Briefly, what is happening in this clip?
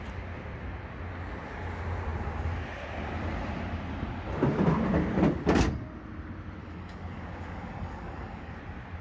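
The steel hood of a 1970 Dodge Dart Swinger being slammed shut.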